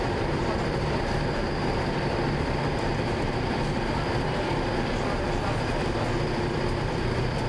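A boat's engines drone steadily under the rush of water along the hull, heard from inside the cabin.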